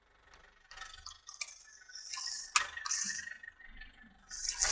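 Plastic drink bottle crushed under a car tyre: the plastic crackles and clicks as it gives way, with a sharp crack near the middle, while liquid seeps out. Near the end the bottle bursts and liquid sprays out with a hiss.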